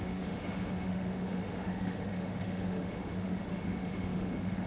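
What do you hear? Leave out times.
Steady low electrical hum with an even background hiss.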